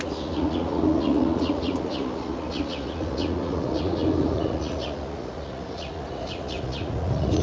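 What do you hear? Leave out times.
Birds calling.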